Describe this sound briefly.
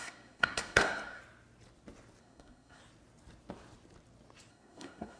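Hands shaping a ball of oat sourdough dough on a worktop: a quick run of slaps and rubbing smacks of the dough against the surface.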